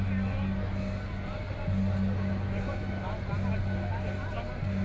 Yanping S. Rd., Taipei City - Traditional Festivals
Traditional Festivals, Mazu (goddess), Binaural recordings, Zoom H6+ Soundman OKM II